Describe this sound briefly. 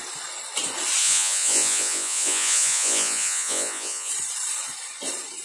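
Duck pieces sizzling in oil in a steel wok.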